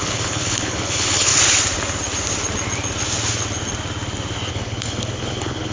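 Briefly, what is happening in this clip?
Campfire burning and crackling.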